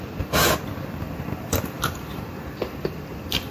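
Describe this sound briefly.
Close-up eating sounds: chewing of soft cooked vegetables, with a metal fork clicking and scraping on the plate.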